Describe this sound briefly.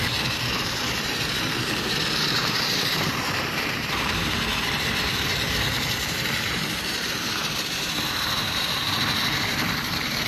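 Battery-powered TOMY Trackmaster Oliver toy engine running along plastic track.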